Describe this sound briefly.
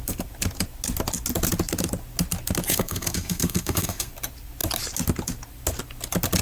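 Typing on a computer keyboard.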